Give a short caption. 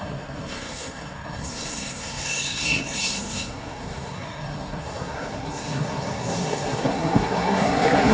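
ČKD Tatra KT8D5 articulated tram approaching and passing close by, its wheels squealing as it takes the curve. The running noise grows steadily louder as it nears.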